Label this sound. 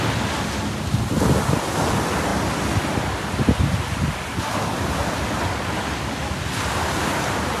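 ocean waves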